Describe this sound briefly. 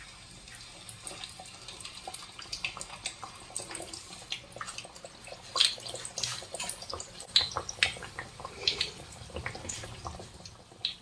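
Hot oil sizzling and crackling with many small sharp pops as a qeema-stuffed dough round (katlama) fries in a pan.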